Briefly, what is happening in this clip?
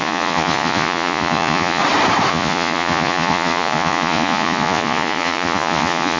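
Express train's passenger coaches rushing past at high speed, wheels running on the rails with a dense clatter.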